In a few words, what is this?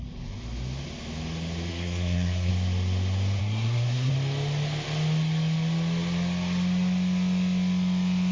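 car engine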